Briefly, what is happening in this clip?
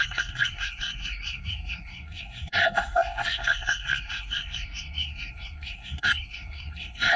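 Bird-like clucking and chirping calls over a steady high twitter.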